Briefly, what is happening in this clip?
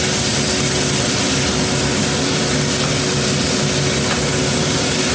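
Chicken, shrimp and diced pineapple sizzling steadily in a non-stick frying pan over a gas flame as they are stir-fried, with a steady hum underneath.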